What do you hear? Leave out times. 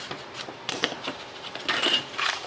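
Foam board and its taped-on paper plan sheet being worked by hand.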